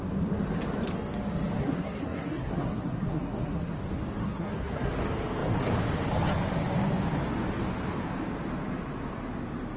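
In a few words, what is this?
train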